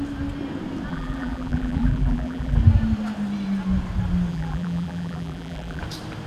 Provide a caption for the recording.
Soundscapes > Urban
Outside of Almazora Park
Cars passing by on the road next to the park of Almazora, Castellón.
ambience, traffic, field-recording